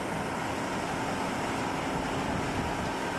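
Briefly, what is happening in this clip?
New Holland CR8.80 combine harvester running steadily while harvesting grain, a dense, unbroken machine noise, with a tractor working alongside.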